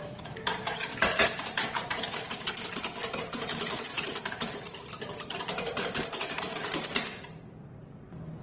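Wire whisk beating an egg in a stainless steel bowl: rapid clicking and scraping of the wires against the metal bowl, stopping abruptly near the end.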